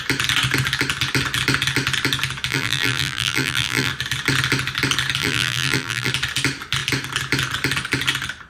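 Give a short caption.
Fast continuous typing on a dnworks SBL custom mechanical keyboard fitted with linear black switches on an aluminium plate and TX stabilizers.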